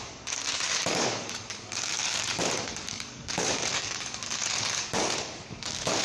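Aerial fireworks going off in quick succession: sharp bangs about once a second, with crackling and hissing in between.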